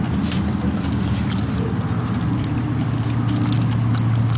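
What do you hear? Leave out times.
Border collie puppies moving and eating around the food bowls: scattered light clicks and patter over a low steady hum.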